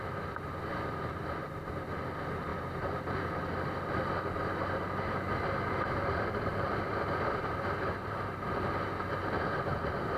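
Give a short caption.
A vehicle engine running steadily.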